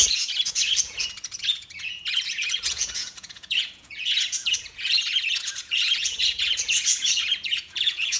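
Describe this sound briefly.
A flock of budgerigars chattering and chirping, many birds calling at once in a dense warbling twitter.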